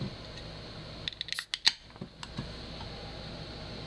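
Pull tab of a tall aluminium drink can being opened: a few sharp clicks and a crack with a brief hiss, a little under two seconds in.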